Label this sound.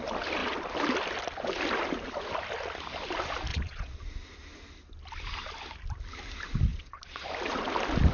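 duck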